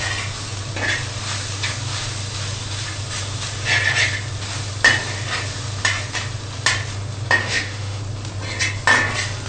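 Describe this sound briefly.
Okra and egg sizzling as they fry in a pan, stirred with a steel spatula that scrapes and clinks against the pan at irregular intervals. A low steady hum runs underneath.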